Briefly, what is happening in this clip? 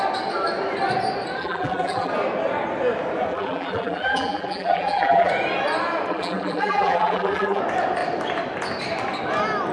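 A basketball being dribbled and bounced on a hardwood gym floor during game play, under continuous shouting and chatter from spectators and players in a large, echoing gym.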